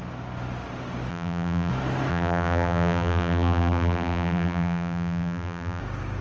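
A road vehicle passing by: a rush of noise that swells to a peak about two and a half seconds in and fades away, over a steady low hum.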